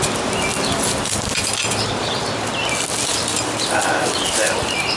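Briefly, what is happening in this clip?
Handling noise as a rock is picked up from dry leaf litter and grass.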